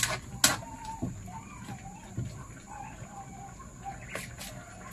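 Two sharp clinks of a cooking utensil against a metal wok, about half a second apart, then a few lighter knocks. Through the rest, a bird calls softly with a wavering, repeated call.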